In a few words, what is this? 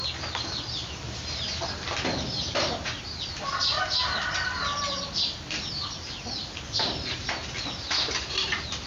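animal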